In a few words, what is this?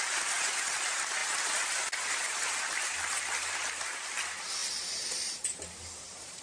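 applause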